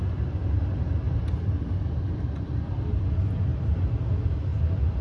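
ClimateMaster water source heat pump running with its new direct-drive blower motor, a steady low rumble of air and motor. The motor is drawing about 1.1 to 1.3 amps, under its 2.3 amp rating, a sign that it is running normally.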